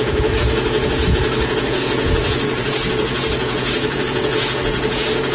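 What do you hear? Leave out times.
A few dull low thuds and knocks as a brass rotary tattoo machine is handled and worked on at a workbench.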